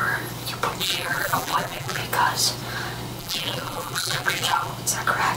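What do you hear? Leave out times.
Soft whispered speech in short breathy phrases, with no voiced pitch, over a steady low hum.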